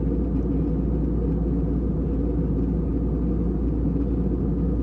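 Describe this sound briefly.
Steady low rumble of an Airbus A320 in flight, heard from inside the passenger cabin: engine and airflow noise.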